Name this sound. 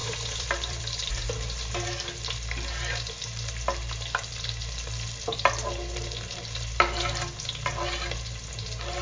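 frying onions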